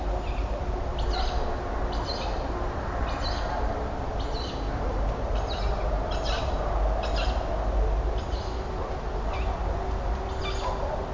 Zoom H4n, calling chick. 3rd World Listening Day.